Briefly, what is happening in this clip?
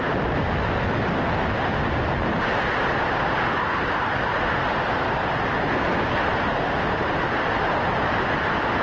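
Freefall wind blasting across a hand-held camera's microphone during a tandem skydive.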